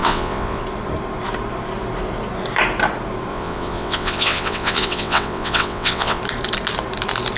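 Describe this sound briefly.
Hands handling cardboard and plastic SSD packaging: irregular clicks, taps and crinkling in several bursts.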